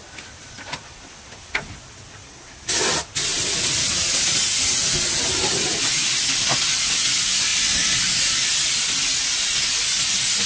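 After a few faint light taps, compressed air starts hissing steadily from the air compressor's hose about two and a half seconds in. It breaks off for a moment, then carries on evenly.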